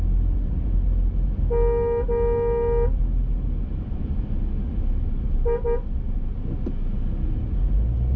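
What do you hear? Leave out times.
Car horn honking in a one-note blast.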